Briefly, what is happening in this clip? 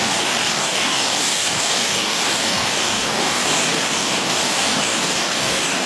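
Air pump running steadily, blowing air through a hose into a vinyl inflatable ride-on toy, over the wash of ocean surf.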